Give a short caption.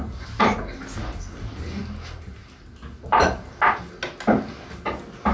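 Kitchenware clattering.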